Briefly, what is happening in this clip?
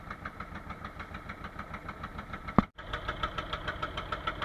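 Fishing boat's engine running steadily under way, a fast, even chugging, with three very brief dropouts.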